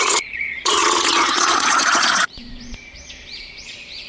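Juice pouring from a glass pitcher into a tall glass, in two pours with a short break, cutting off sharply about two and a half seconds in. Faint high chirps follow.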